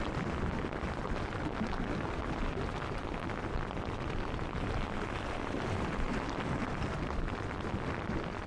pier, Novigrad - rain, morning walk
walk with umbrella at the edge between see wall rocks and stony pier, rain
13 July 2014, 08:50